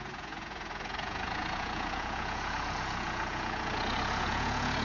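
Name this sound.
tractor engine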